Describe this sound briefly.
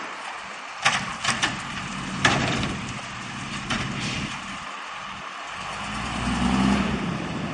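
Automated side-loader garbage truck.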